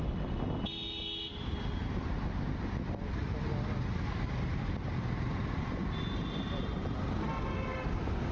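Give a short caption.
Riding noise from a two-wheeler moving through city traffic: steady wind rumble on the microphone with passing vehicles, broken by a few brief horn toots.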